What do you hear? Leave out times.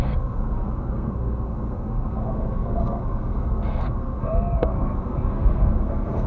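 Car driving along a road, heard from inside the cabin: a steady low rumble of engine and tyres.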